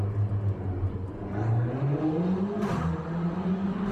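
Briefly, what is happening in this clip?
BMW F90 M5 Competition's twin-turbo V8 running in a tunnel.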